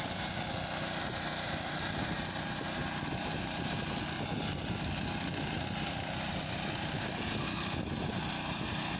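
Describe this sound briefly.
The Honda GX200 single-cylinder four-stroke petrol engine of a walk-behind power weeder running steadily under load as its rotary tines till soil between crop rows.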